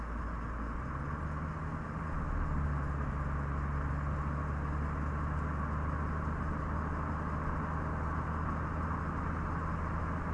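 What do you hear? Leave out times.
Car driving with steady tyre and road noise under a low engine hum.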